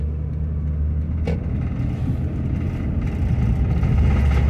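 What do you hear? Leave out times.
Car engine and road noise heard from inside the cabin.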